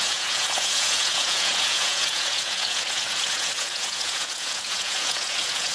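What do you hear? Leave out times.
Hot oil sizzling steadily as balls of rice pakoda batter deep-fry in a pan, an even, hissing bubble.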